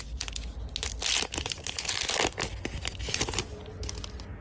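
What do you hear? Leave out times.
Foil Pokémon booster pack wrapper torn open by hand.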